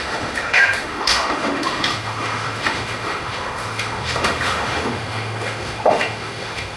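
Scattered small clicks and taps of a meal eaten by hand from ceramic plates: fingers and food against the plates and the odd light clink, with a few sharper taps. A faint low hum runs underneath, and a rooster's crow trails off right at the start.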